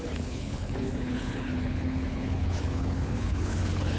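A road vehicle's engine rumbling nearby, getting louder from about halfway through, with a steady hum in the first part.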